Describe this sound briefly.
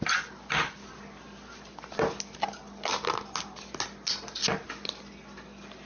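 Plastic slime tub being handled and its snap-on lid pried off.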